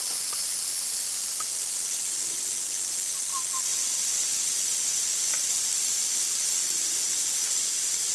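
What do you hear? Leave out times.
Timber rattlesnake rattling without a break.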